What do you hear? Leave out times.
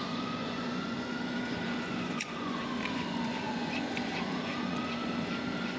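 A distant siren wailing slowly up and down, rising, falling and rising again, over a steady low hum of traffic.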